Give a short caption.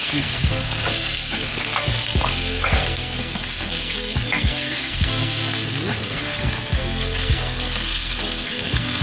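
Chicken quarters sizzling steadily on hot grill grates.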